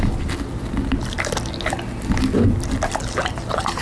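German Shepherd eating pizza close to the microphone, licking and chewing with irregular wet mouth clicks and smacks; the loudest smack comes about two and a half seconds in.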